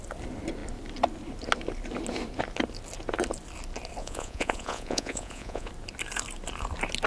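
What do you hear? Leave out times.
Close-miked bites and chewing of a pink-glazed, sprinkle-topped doughnut, with soft crunches and many small sharp mouth clicks and crackles, several bites in succession.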